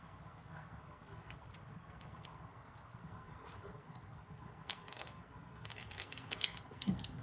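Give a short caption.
Plastic wrapping being crinkled and torn off a small plastic surprise-toy capsule.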